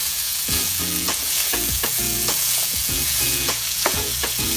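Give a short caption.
Stir-frying: a black plastic spatula scraping and tapping through a nonstick pan of sizzling julienned carrots, bell peppers and bacon, over a steady frying hiss. Short scrapes and taps come throughout.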